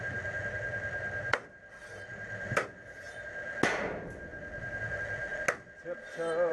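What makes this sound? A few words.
bang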